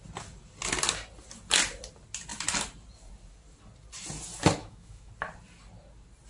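Scattered short rustles and taps of hands working spice powder into eel pieces in an aluminium pot, the sharpest tap coming nearly four and a half seconds in.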